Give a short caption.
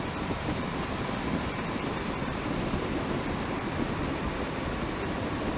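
Steady wind and tyre noise from a Mercedes-Benz GenH2 hydrogen fuel-cell electric truck driving at speed: a rushing noise heaviest in the low end, with a faint steady high tone underneath.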